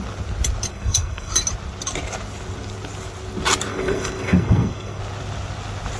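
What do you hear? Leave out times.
Utensils being handled over a clay cooking pot: occasional light clinks and taps of a metal spoon and dish.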